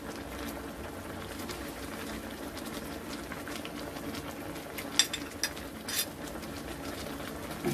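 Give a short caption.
Adobo sauce simmering in an electric wok, a steady low bubbling.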